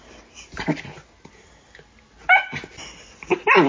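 A dog gives a handful of short, pitched calls while play-fighting with a cat, some of them sliding in pitch, with brief pauses between them.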